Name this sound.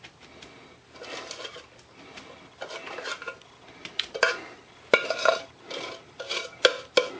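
pots and pans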